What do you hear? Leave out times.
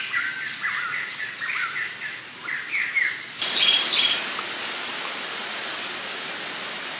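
Birds chirping on and off over a steady background hiss.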